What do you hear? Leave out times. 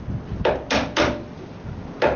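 Chisel being struck while paring a sliding dovetail a tiny chip at a time: one strike.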